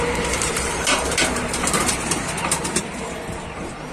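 A rusty metal coop door unlatched and swung open: a few sharp metal clicks and knocks in the first second and a half. Birds inside the coop coo softly throughout.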